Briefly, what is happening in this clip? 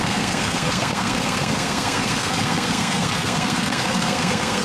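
Rainwater runoff rushing and splashing as it pours over a small drop into a muddy pool.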